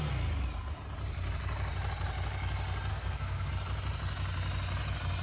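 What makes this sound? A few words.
motorcycle engine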